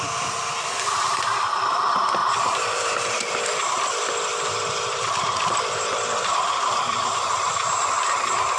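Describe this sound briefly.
Huina RC dump truck's small electric motors and gears whirring as the tipper bed works and the truck drives, with scattered small ticks and rattles.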